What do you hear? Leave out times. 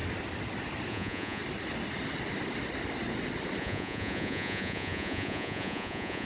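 Surf breaking and washing in over rocks: a steady rush of waves, with wind rumbling on the microphone.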